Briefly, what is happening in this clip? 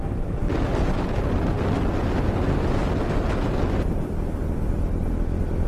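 TVS Ronin's single-cylinder engine running steadily at highway cruising speed, around 90 km/h, under a constant rush of wind on the microphone.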